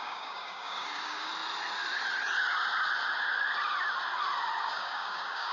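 Car tyres squealing under hard driving, with a long wavering squeal loudest around the middle, over engine and road noise.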